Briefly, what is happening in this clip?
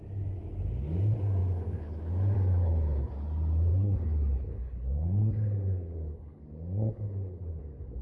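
Ford Focus ST225's turbocharged five-cylinder engine with an aftermarket exhaust, revved in a series of quick blips that rise and fall in pitch. Between bursts it settles to a lower, steadier run.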